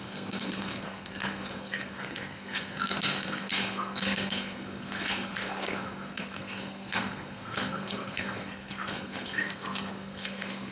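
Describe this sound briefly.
Dry areca-palm leaf petals crinkling and clicking as they are handled and tied one by one onto a wire stem to build up a rose, in scattered small clicks and crackles over a faint steady hum.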